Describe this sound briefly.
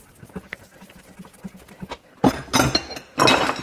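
Steel hand tools clattering on a metal-strewn workbench.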